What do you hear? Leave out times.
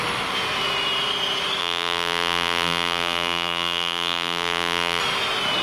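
Cordless drill boring down through stacked yellow cedar bulwark timbers in a drill guide. The motor runs steadily under load.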